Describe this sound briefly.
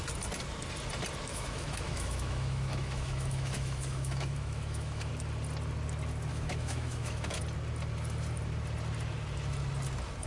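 Vehicle engine running with a steady low drone as it drives slowly along a rough, rutted dirt track, heard from inside the cab, with frequent rattles and clicks from the cab interior.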